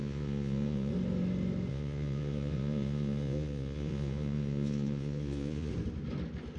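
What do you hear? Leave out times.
Petrol walk-behind rotary lawn mower running as it cuts slightly overgrown grass, its engine note wavering up and down with the load.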